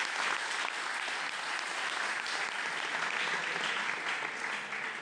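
Audience applauding: a steady, dense clapping that begins fading near the end.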